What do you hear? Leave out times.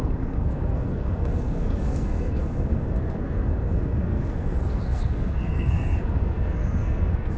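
Birds calling in a few short, quick series of high notes over a steady low outdoor rumble.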